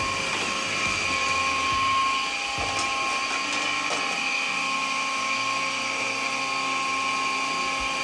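Steady hum with a high whine from running forge-shop machinery: the gas forge and the hydraulic press's pump motor. A couple of light metal clinks from the tongs as the glowing steel skillet blank is set on the press die.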